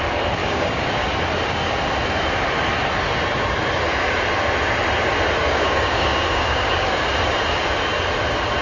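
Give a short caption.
Steady jet engine noise on an airport ramp: an even roar with a thin high whine running through it, unchanging throughout.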